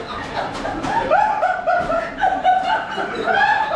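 A person giggling: a run of short, high-pitched laughs.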